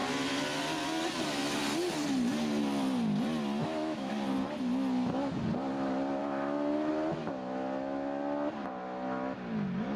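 Suzuki Swift rally car's engine revving hard as it drives through the turns and pulls away, the pitch rising and dropping several times. The sound cuts off suddenly near the end.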